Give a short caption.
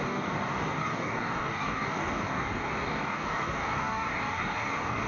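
Sportbike engine heard from an onboard camera on the fairing, with wind rushing over the microphone.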